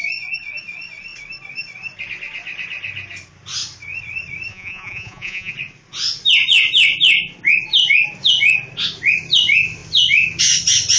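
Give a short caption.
Sooty-headed bulbul calling: loud phrases of quick, bright chirps repeated over and over with short pauses between them.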